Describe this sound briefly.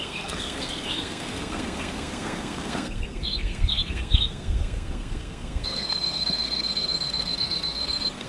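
Outdoor nature ambience of bird chirps over a soft wash of noise, in segments that change abruptly.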